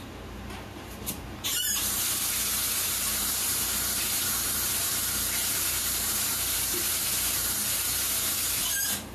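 Kitchen sink tap turned on about one and a half seconds in, water running steadily while something is rinsed under it, then shut off near the end.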